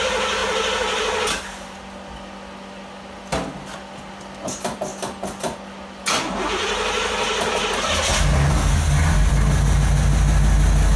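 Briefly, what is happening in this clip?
1982 Pontiac Trans Am's V8 being cranked over on a cold start after sitting about a month, with its battery on a charger.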